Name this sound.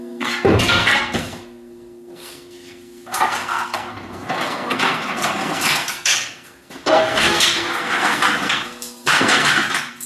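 workshop equipment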